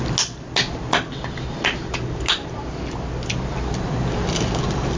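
Finger snaps: five sharp snaps at an uneven pace over the first two and a half seconds.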